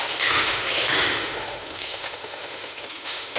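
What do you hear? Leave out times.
Compound and recurve bows shot one after another along a crowded shooting line.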